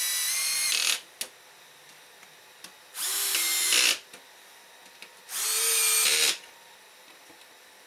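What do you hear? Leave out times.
Festool CXS cordless drill driving pocket-hole screws into wood in about seven short runs. The motor whine rises in pitch as each run spins up.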